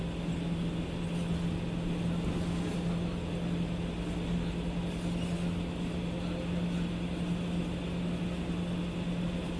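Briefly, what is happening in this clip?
Ikarus 280 bus's Rába D10 diesel engine and ZF 4HP 500 automatic gearbox running, heard from inside the passenger cabin.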